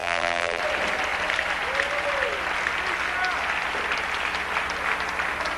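Congregation applauding steadily, a dense patter of many hands clapping, with a few voices calling out over it.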